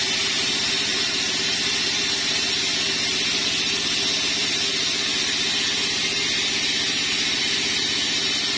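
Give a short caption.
Band sawmill running steadily while ripping a sengon slab into battens.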